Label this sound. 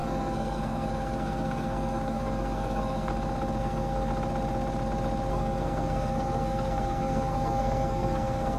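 toy washing machine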